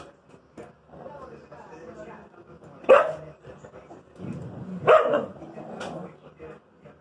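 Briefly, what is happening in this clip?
A husky and a small white dog squabbling over a food plate: growling.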